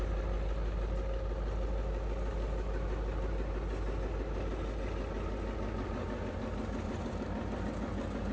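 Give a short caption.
Diesel locomotive's engine running with a loud, steady low drone as it slowly hauls a long container freight train past.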